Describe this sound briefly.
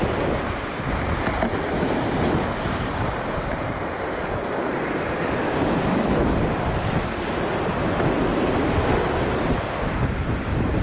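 Loud, continuous rushing of a flooded mountain river's whitewater around a kayak, with wind buffeting the microphone.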